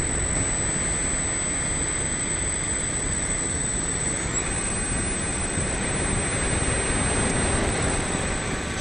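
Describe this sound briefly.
A model aircraft's motor and propeller running in flight, heard from a camera mounted on the plane: a steady high whine over heavy wind rush on the microphone.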